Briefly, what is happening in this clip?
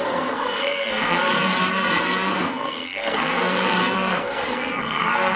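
Cattle mooing: a string of long, low moos, one after another and sometimes overlapping.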